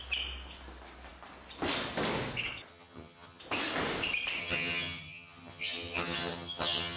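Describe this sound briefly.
Karate punches and kicks landing on hand-held strike pads.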